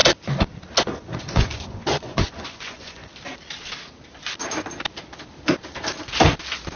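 Scattered clicks, light knocks and metallic clinking from hands working on a PVC door frame and its fittings, with one sharper knock about two-thirds of the way through.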